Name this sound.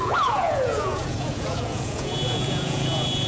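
siren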